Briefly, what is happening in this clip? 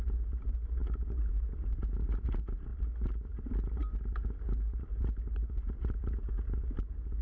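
Wind rumbling on a bike-mounted camera's microphone as a mountain bike rides down a dirt singletrack, with the frame and parts rattling and clicking over the bumps.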